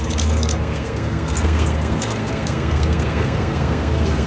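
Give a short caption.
Keys jangling in a man's hands as he walks to his car, in clusters of light metallic clicks.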